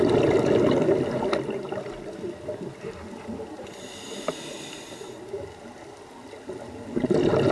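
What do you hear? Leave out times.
Scuba diver breathing through a regulator, heard underwater.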